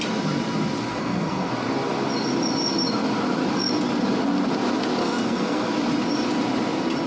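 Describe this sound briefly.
Arc welding on a car's exhaust pipe: sharp crackles of the arc over a steady low hum.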